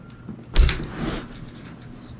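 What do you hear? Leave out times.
Folding solar panel briefcase knocking and clattering as it is flipped over and stood upright.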